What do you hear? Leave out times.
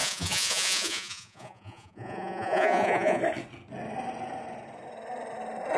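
A dog growling and barking in play, in repeated bursts with short pauses between.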